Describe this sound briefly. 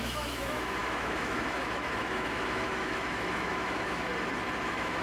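A hose jet hissing.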